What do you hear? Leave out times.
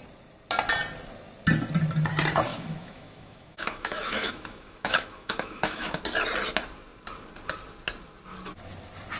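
Steel spoon scraping and knocking against an aluminium pot while curd is mixed into cooked rice.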